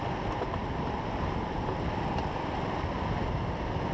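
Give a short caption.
Go-kart at racing speed heard from onboard: a loud, steady rush of wind on the microphone mixed with the kart's engine running.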